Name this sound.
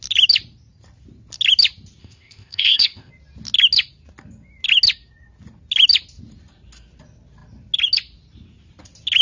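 tailorbird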